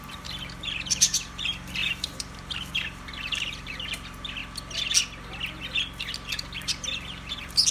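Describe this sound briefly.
A flock of budgerigars chattering continuously, many short chirps and squawks overlapping, over a steady low hum.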